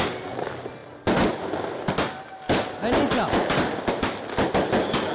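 Handheld Roman candle fireworks firing: sharp bangs in quick, irregular succession with crackling between them.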